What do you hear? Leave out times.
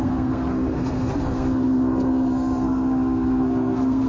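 Motorboat engine running steadily at cruising speed, a constant drone, over the rush of water off the hull as the boat runs through the waves.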